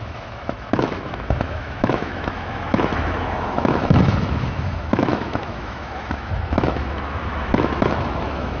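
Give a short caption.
Aerial fireworks display.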